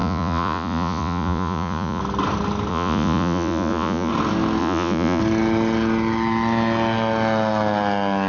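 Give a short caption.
BME 110cc two-stroke petrol engine and propeller of a giant-scale radio-control Yak 55SP aerobatic plane, its pitch rising and falling with the throttle through the manoeuvres.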